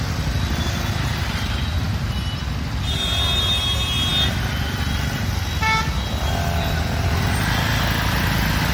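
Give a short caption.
Congested city traffic: a steady low rumble of idling and creeping engines, with vehicle horns honking on and off.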